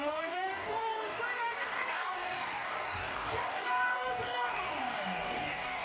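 Soccer crowd cheering a goal, with several voices holding long shouts that slide up and down in pitch over one another.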